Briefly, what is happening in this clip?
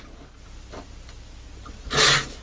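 Green cardstock being cut into pieces.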